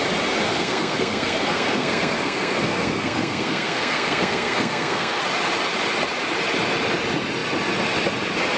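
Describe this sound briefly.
Steady rumble and hiss of an airport apron around a parked airliner.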